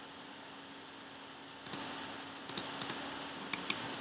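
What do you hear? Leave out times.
Sharp clicks of a computer mouse and keyboard, many in quick pairs, over a faint steady hum.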